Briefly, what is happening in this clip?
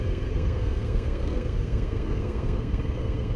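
Motorcycle engine running steadily on the move, with a faint whine that drifts up and down in pitch.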